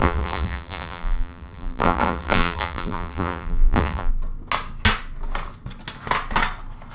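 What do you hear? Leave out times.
Upper Deck hockey card boxes and packs being opened by hand: irregular tearing and crinkling of pack wrappers and cardboard, with several sharp rips.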